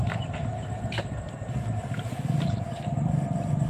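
Wading through a shallow, weedy ditch: water sloshing, with a few sharp clicks and a steady faint hum underneath.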